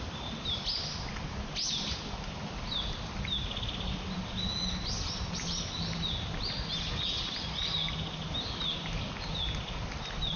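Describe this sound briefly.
Small birds chirping: short, high, falling notes repeated over and over, over a steady low outdoor rumble, with an occasional sharp click.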